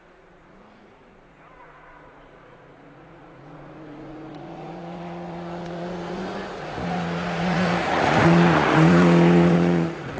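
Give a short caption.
Rally car engine at high revs on a snow stage, its pitch climbing and dropping again and again with gear changes as the car drives past, with a hiss of tyres on snow during the loudest pass.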